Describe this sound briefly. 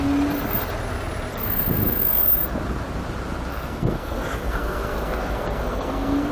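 City road traffic heard from a moving electric scooter: a steady rush of road and wind noise.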